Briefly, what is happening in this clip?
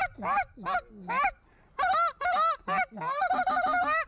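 Goose call blown by hand in a loud, fast series of honks and clucks, imitating small Canada geese to bring in an incoming flock.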